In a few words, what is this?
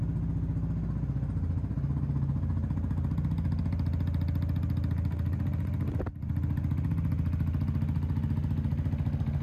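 scooter engine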